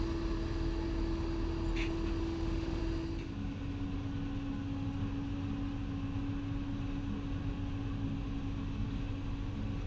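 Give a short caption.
Claas Jaguar 980 forage harvester and tractors running steadily while chopping maize: a constant engine drone with a steady high whine.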